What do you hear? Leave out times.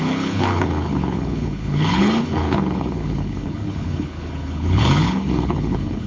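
1999 Chevrolet Silverado's 5.3L LM7 V8 through straight exhaust tubing in place of the muffler, revved in about nine quick throttle blips over a rumbling idle, each rising and falling in pitch.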